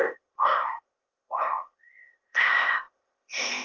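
A woman breathing hard while exercising: four short, breathy exhales about a second apart, after the tail end of a "woo" at the start.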